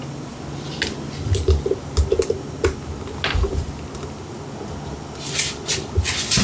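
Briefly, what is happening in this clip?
Cats moving about on fabric bedding and a cat tower: scattered soft rustles and clicks.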